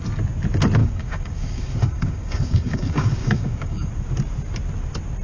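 Scattered light clicks and knocks of screws and a metal switch panel being handled and fitted into a car dashboard, a few louder knocks about half a second in and near the middle.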